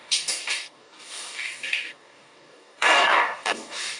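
Chocolate chips rattling as they are poured from a plastic bag into a measuring cup, in short bursts, then a loud clatter about three seconds in followed by a sharp knock.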